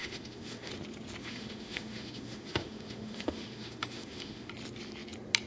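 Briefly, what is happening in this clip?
Handling noise from taking apart a brass-framed 1851 Colt Navy revolver: scattered small metallic clicks and taps of a screwdriver and parts, with the rustle of nitrile gloves.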